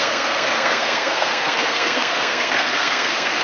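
Small rocky stream running steadily over a riffle, a constant splashing of water over stones.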